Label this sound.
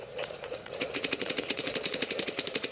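paintball marker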